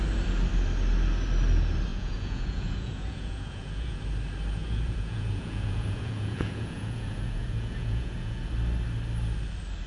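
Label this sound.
boat engine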